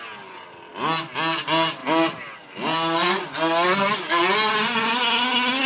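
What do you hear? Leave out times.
Small two-stroke gas engine of a 1/5-scale RC short course truck, revving up and down over and over as it is driven hard.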